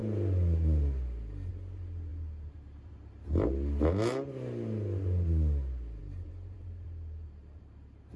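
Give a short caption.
1996 Honda Civic EX's 1.6-litre four-cylinder engine running through a straight-pipe exhaust with no muffler.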